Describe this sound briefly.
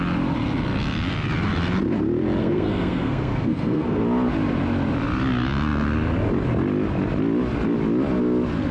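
2023 Yamaha YZ450F's 450cc single-cylinder four-stroke engine being ridden hard, its pitch rising and falling again and again as the throttle is opened and closed.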